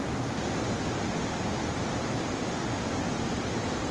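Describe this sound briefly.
Steady rushing of water pouring through a dam, an even, unbroken noise with no changes.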